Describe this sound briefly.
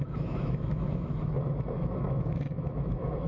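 Steady wind buffeting and tyre rumble on a bicycle-mounted action camera while riding on the road, with a couple of brief knocks.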